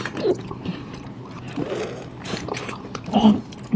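Mouth sounds of people eating ice cream: licking and sucking on an ice lolly and biting a chocolate-coated bar, in short, scattered noises.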